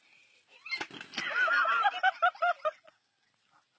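High-pitched laughter: a burst of rapid 'ha-ha-ha' pulses, about four or five a second, starting about a second in and stopping a second before the end.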